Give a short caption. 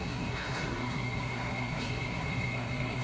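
R188 subway train running, a steady rail and motor noise carrying several steady electric tones.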